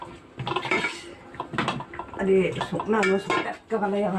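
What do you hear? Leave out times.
Stainless steel pots, lids and bowls clattering and clinking as they are handled, with several sharp metal knocks.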